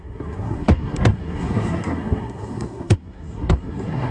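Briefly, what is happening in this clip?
Aerial fireworks shells bursting: about six sharp bangs at uneven intervals over a steady low background rumble.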